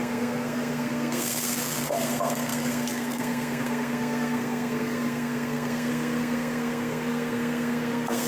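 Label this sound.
hum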